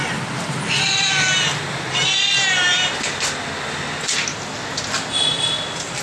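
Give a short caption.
Ginger tabby cat meowing repeatedly: about nine separate meows, each arching up and falling.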